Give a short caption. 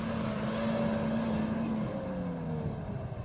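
Suzuki Jimny's engine revving hard under load while climbing a steep off-road slope.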